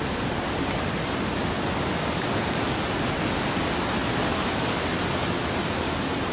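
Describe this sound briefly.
Fast mountain river rushing over rocks and boulders: a steady, even rush of water.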